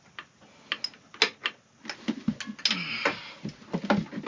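Irregular metallic clicks and knocks of hand tools working at a sailboat's marine diesel engine while the starter motor is being unbolted, with a short rasping stretch about three seconds in.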